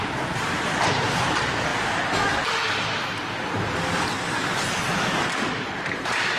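Ice hockey play heard from the stands: skates scraping on the ice in a steady hiss, with a few sharp knocks of sticks and puck, and voices shouting near the end.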